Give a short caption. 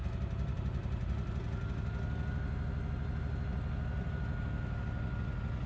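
Farmall 706 tractor engine idling steadily, with a low, even rumble.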